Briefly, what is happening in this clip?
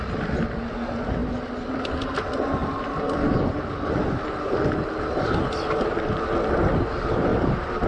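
Electric bike's 300 W motor whining under hard acceleration.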